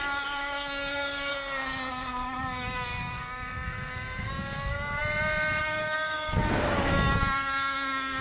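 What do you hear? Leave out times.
RC speed boat's motor running at speed as a steady high whine whose pitch drifts slightly.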